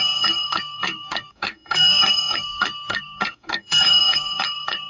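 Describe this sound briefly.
Alarm clock ticking rapidly.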